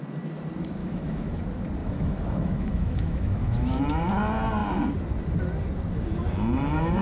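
Beef cattle mooing: two long moos, each rising and then falling in pitch, the first about three and a half seconds in and the second near the end.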